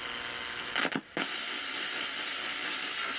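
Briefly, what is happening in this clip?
RCA AR-77 shortwave receiver's speaker giving out static hiss with no station coming through, swelling slowly.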